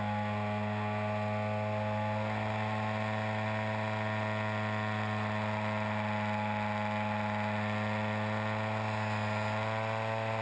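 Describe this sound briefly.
Engine of a Hanger 9 Extra 330 radio-control aerobatic model plane, heard from a camera mounted on the plane itself, running steadily in flight.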